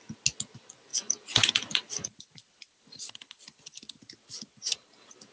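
Typing on a computer keyboard: an irregular run of key clicks, loudest about one and a half seconds in and fainter after that.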